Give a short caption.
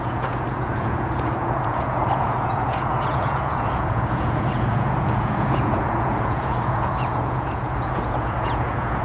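Steady outdoor background hum and hiss.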